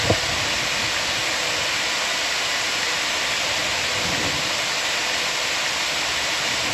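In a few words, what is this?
microphone hiss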